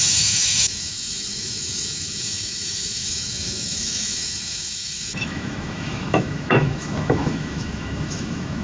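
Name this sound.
spray paint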